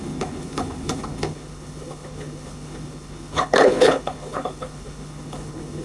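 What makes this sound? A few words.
sponge rubbing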